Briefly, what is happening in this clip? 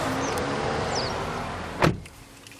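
2014 Hyundai Genesis power passenger seat motors whining under a steady hiss.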